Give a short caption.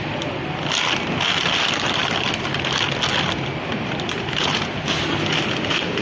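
Thin clear plastic bag crinkling and rustling as a cat shifts around inside it.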